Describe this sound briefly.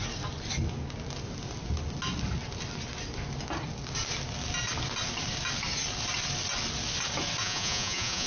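Garlic fried rice with egg sizzling on a teppanyaki steel griddle while two metal spatulas chop, scrape and toss it, with many quick clicks of the blades on the plate.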